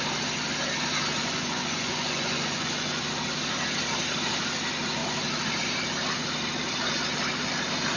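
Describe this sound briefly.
High-pressure water jet blasting paint off a steel railway coach with a steady hiss, over the steady drone of the jet pump unit running.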